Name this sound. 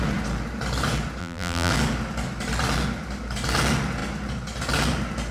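motorcycle engine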